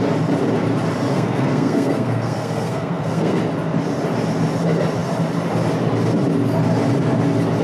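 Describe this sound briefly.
JR West 227 series electric train running along the line, heard from inside the front car: a steady rumble of wheels on rail.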